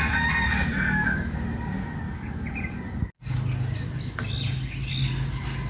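A rooster crows once, about a second and a half long, over a steady low background hum; the sound drops out briefly about two and a half seconds in.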